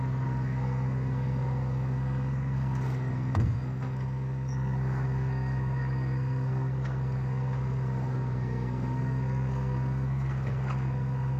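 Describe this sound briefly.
Log truck's engine running steadily while its knuckleboom loader lifts and stacks big logs.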